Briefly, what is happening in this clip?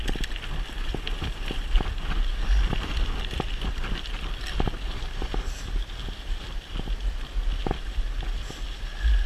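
Mountain bike rolling down a road and onto a gravel trail, with wind buffeting the handlebar-mounted camera's microphone in a steady rumble. Frequent sharp clicks and rattles come from the bike jolting over the rough surface.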